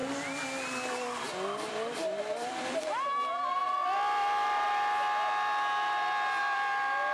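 Stunt sport-motorcycle engines revving in rising and falling sweeps. About two and a half seconds in, a loud, steady, high-pitched note starts, is held for over four seconds and cuts off just before the end.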